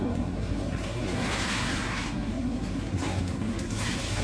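Steady low drone of a running engine, with scattered knocks and clatter and a short rushing hiss about one and a half seconds in.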